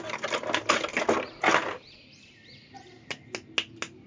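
Clear plastic blister tray crackling and crinkling as a toy action figure is pulled out of it, for about two seconds; after that it goes quieter, with a few light plastic clicks.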